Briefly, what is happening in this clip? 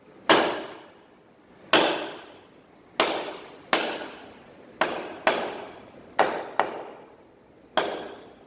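A wooden mallet strikes the back of a froe blade, driving it down into a standing log to split it: about eleven sharp knocks at uneven intervals, some in quick pairs, each ringing briefly.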